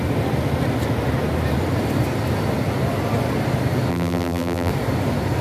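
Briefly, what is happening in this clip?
A river in flood rushing steadily past.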